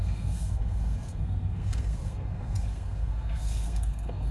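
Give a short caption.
Inside a car's cabin, a steady low rumble of the car rolling slowly.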